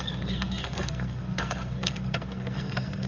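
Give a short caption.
Scattered light ticks and clicks at irregular intervals from a thin wire rod tapping and scraping against a wire-mesh snake trap, over a steady low rumble.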